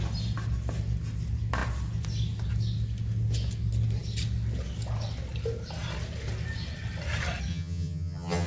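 Steady low hum under scattered scrapes and clicks of tile grout being mixed by hand in a container, worked to a soft consistency for regrouting pool tiles.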